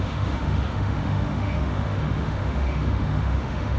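Steady low background rumble, with a couple of faint short high beeps in the middle.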